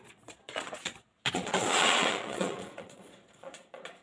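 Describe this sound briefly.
Sheet metal for a gutter being worked by hand.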